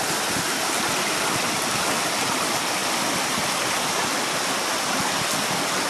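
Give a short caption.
A flood-swollen creek rushing steadily: an even, unbroken noise of running water.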